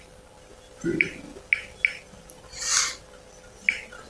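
Key-press clicks from a smartphone's on-screen keyboard as a username is typed: six short, sharp clicks at uneven gaps, in two quick groups. A soft, brief rustle comes about three seconds in.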